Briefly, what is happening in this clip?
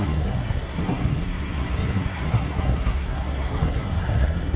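Vehicle driving over a sandy track, a steady low rumble of engine and tyres under wind rushing over the microphone.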